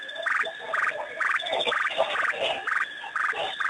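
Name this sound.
frogs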